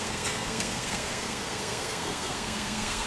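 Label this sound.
rain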